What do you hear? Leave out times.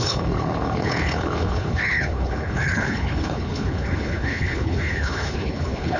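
Crows cawing repeatedly over a steady low rumble.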